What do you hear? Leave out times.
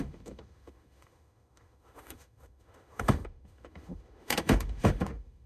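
Rear seat of a Mitsubishi Outlander being released and folded: a clack as the lever under the cushion is pulled, rustling and rattling as the seat moves.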